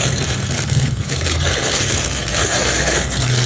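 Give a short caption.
Clear plastic bag of grain feed crinkling and rustling as its handles are twisted and knotted by hand.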